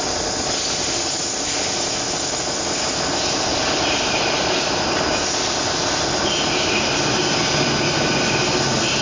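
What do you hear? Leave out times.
Multi-spindle drilling machine running, several drills cutting at once under flood coolant: a steady hiss with constant machine whine.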